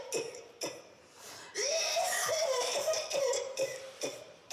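A performer's wordless vocalizing: a drawn-out cry with a wavering pitch starting about one and a half seconds in, with short sharp cough-like noises before and after.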